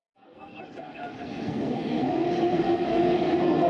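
Engines of several autocross racing buggies on the start grid, fading in from silence; their revs rise and fall, then are held at a steady pitch.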